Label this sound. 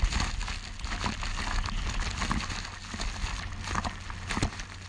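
outboard boat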